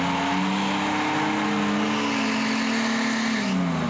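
An off-road 4x4's engine revving hard, held at high revs with the pitch creeping up slightly, then the revs falling away near the end.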